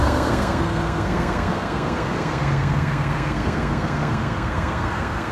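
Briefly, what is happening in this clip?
Road traffic.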